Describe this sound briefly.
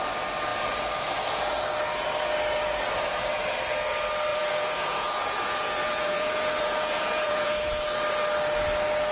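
Parlux 3500 hair dryer running steadily on long hair: a constant rush of blown air with a steady motor whine.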